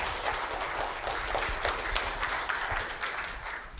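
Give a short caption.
Church congregation applauding.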